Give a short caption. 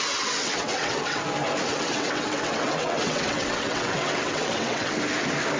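Bell's firewood processor running at work: its power unit and hydraulics make a steady hum under the clatter of split wood falling onto the outfeed.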